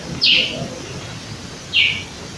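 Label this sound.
bird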